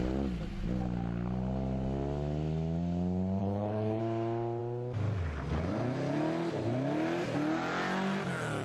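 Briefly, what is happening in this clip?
Rally cars, among them BMW E30 3 Series, driven hard one after another on a loose gravel stage: engines revving with the pitch climbing through each gear and dropping at the shifts, with tyres skidding on the gravel. The sound breaks off sharply several times as one car gives way to the next.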